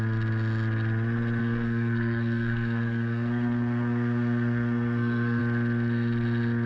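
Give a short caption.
Motor and propeller of a small RC flying wing, heard from the camera mounted on the aircraft, running with a steady pitch.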